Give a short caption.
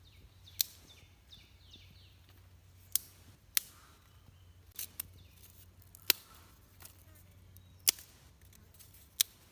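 Dry twigs snapping and clicking sharply, one crack after another, as thin sticks are broken and stacked for a campfire. Behind them, runs of quick, high, repeated chirps come and go.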